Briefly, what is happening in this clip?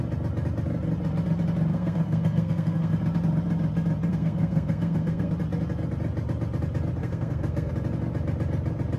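Yamaha RX100's two-stroke single-cylinder engine running, fitted with a stand-in coil from an old-model Splendor; the owner says it runs but is down on power.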